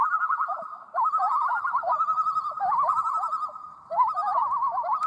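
A pair of common loons giving tremolo calls, rapid wavering laugh-like notes overlapping, in three bouts with short breaks about a second in and near four seconds. The tremolo is the loons' alarm call, raised here at a threat to their chick, such as an eagle overhead.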